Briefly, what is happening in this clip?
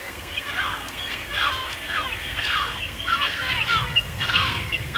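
A flock of geese honking over and over, many short calls overlapping.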